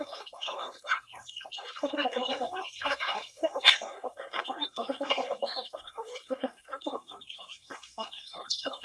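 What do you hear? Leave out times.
Flock of free-range chickens clucking continually while they feed, many short irregular calls overlapping.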